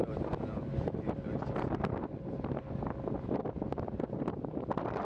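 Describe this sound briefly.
A passenger boat's engine drones steadily while under way, mixed with wind buffeting the microphone.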